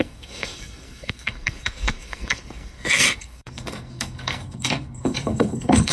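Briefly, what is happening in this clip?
A scatter of short sharp clicks and squeaks.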